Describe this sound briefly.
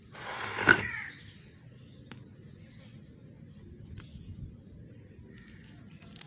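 Hands pulling moss rose (portulaca) plants from a terracotta pot: scattered small clicks of stems and leaves being handled.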